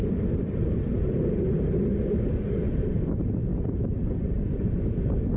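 Steady low rumble of a moving LHB passenger coach running along the track, easing off a little near the end.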